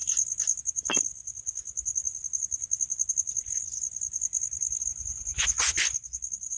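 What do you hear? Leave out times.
Insects chirping in a steady high-pitched trill.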